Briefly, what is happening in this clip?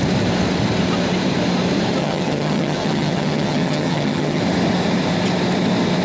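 Steady cabin noise inside an Embraer 190 taxiing on the ground, its turbofan engines running at idle: an even rushing hum with one low steady tone.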